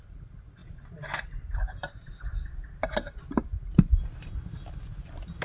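Spoon clinking and scraping against a bowl of kheer while eating: a handful of separate clicks and knocks, the sharpest about three and a half seconds in.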